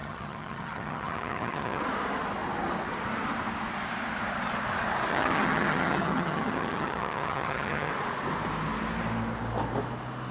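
A car driving past on the street: its tyre and engine noise swells to a peak about five and a half seconds in, then fades. A steady low engine hum comes in near the end.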